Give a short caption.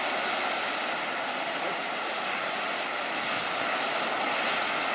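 The Bocca Grande fumarole at the Solfatara volcanic crater venting sulfurous gas and steam with a steady hiss.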